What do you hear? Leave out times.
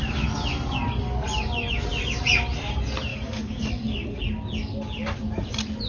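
Chickens peeping and clucking.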